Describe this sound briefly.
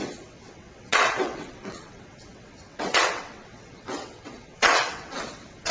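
Staple gun driving staples to fasten new pool table cloth along the rail edge.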